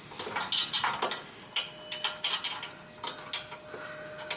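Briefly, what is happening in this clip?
Irregular metal clinks, knocks and scrapes as a steel frame doubler and its bolt are worked into place inside a Jeep Gladiator's frame rail and a flange nut is started on the bolt by hand. A faint steady hum sounds behind them much of the time.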